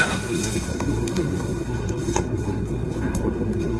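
Soft rustling and a few faint light taps as flour tortilla strips are scattered by hand from a ceramic plate into a stainless steel pot, over a steady low hum.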